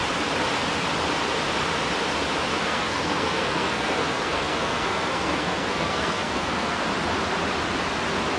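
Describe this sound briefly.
River water rushing steadily over rocks and small rapids, an even, unbroken roar of running water.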